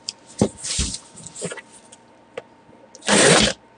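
Cardboard shipping box being handled on a table after its tape is cut: scattered taps and rustles, then one loud scraping rustle of about half a second a little over three seconds in.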